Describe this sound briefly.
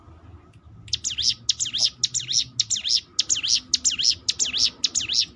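Ciblek gunung (a prinia) singing in bursts of rapid, high, chattering notes.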